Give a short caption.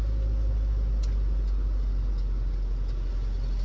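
Microbus's Mitsubishi engine heard from inside the cab, a steady low drone as it drives through town.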